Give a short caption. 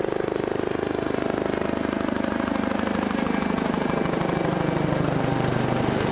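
Airbus AS365 Dauphin helicopter flying in low and passing overhead.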